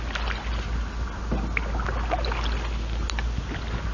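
Canoe paddling: faint scattered clicks and light water sounds over a low wind rumble on the microphone, with a sharp click about three seconds in and a loud knock near the end.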